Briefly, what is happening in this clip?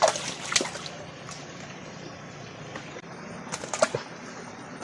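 Water splashing and sloshing in a handful of short, irregular bursts.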